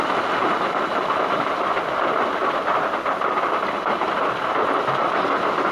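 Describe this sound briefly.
Heavy rain clattering on a car's metal roof, heard from inside the car as a dense, steady patter of drops.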